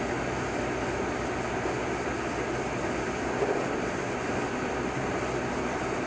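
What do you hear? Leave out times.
Meitetsu 6500 series electric train running steadily at speed, heard inside motor car Mo 6461: the constant noise of the traction motors and wheels on the rails, with faint motor tones that slowly drift in pitch and a few small knocks.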